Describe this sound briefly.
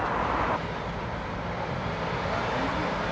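Heavy trucks' diesel engines running and driving past in continuous lorry traffic.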